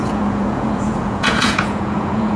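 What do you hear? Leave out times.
A few sharp knocks and clicks over a steady low hum.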